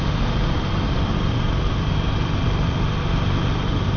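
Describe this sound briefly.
Harley-Davidson Sportster's air-cooled V-twin engine running steadily while the motorcycle cruises at road speed.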